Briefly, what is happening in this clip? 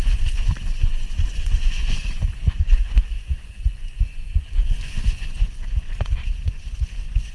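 Bird Aeris One45 mountain bike descending a steep, wet, rough trail at speed: constant wind buffeting on the camera's microphone, with irregular knocks and rattles as the bike hits roots and ruts and tyre hiss on the mud.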